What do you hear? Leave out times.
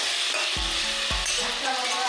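Diced potato, eggplant and ridge gourd sizzling in hot oil in an aluminium kadai, under a steady hiss. A metal spatula scrapes and taps against the pan at irregular moments as the vegetables are stirred.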